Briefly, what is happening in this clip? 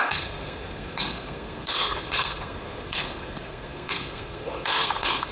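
Wooden beach-racket paddles knocking a ball back and forth in a rally: about nine sharp hits at uneven intervals, some in quick pairs.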